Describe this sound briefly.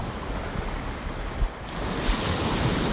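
Small surf waves breaking and washing up the beach.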